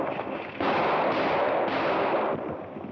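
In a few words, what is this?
gunshot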